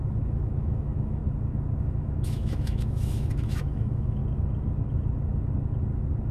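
Steady low rumble, with a short crisp rustle of tarot cards being handled about two and a half seconds in and a couple of brief card clicks near the end.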